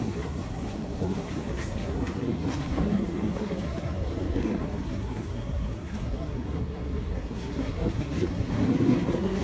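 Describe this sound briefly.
Vintage railway passenger carriages rolling slowly past: a steady low rumble of steel wheels on the track, with a few sharp clicks as wheels cross rail joints.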